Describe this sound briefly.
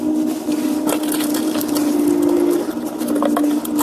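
Clicks, taps and rattles of hands working a small plastic-and-metal cabinet exhaust fan, its screws, cable and zip tie, as the fan is taken apart and flipped over to reverse its airflow. A steady low hum runs underneath.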